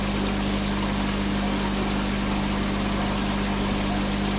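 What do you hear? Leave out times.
Aquarium equipment running: a steady rush of moving water with a constant low hum, unchanging throughout.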